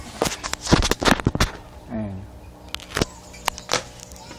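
A quick run of sharp clicks and knocks about half a second in, the loudest sounds here, followed by a few single clicks a couple of seconds later.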